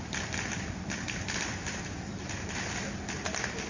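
Roadside traffic rumble with many irregular light taps and clicks.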